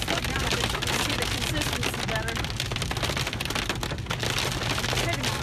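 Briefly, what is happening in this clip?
Slushy hail and heavy rain pelting the car's windshield and roof, a dense, steady patter of many small impacts, heard from inside the cabin over the low rumble of the car on the road.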